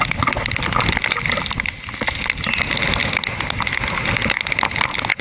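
Tornado wind buffeting a camera microphone, with rain and debris striking it in rapid, irregular hits.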